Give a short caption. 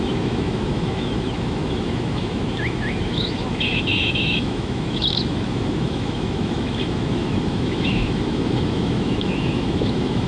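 Dry-bush waterhole ambience.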